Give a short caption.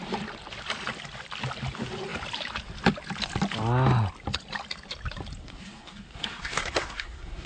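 A woven bamboo basket is dipped into shallow, weedy muddy water and lifted out. Water sloshes and trickles through the weave, with scattered splashes.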